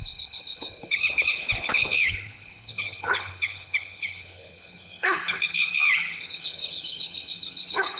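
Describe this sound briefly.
Insect chorus, a steady high-pitched cricket-like buzz.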